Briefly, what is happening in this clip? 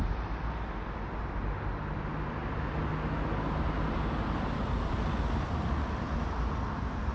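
Road traffic around a roundabout: vehicles passing one after another, the engine and tyre noise swelling and fading.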